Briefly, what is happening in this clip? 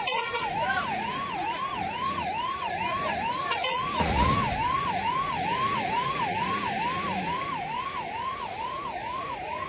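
Emergency-vehicle siren in a fast yelp.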